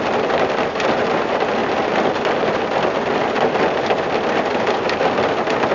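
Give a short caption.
Steady rain falling on a car, heard from inside the cabin, with individual drops ticking on the windshield glass.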